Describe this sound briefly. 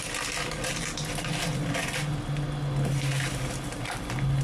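Plastic instant-noodle wrapper crinkling and rustling as it is handled and emptied, in several short bursts, over a steady background hiss.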